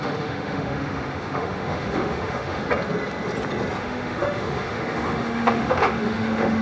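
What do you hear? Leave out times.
A Class 14 diesel-hydraulic locomotive hauling a short goods train of wagons past slowly: a steady engine drone, with the wagon wheels clicking and knocking over the rail joints as they roll by.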